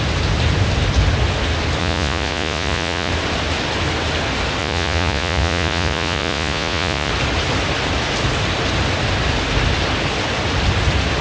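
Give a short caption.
Heavy rain falling steadily, an even dense hiss of drops hitting the ground.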